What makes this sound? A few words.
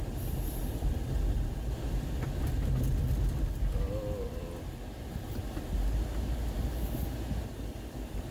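car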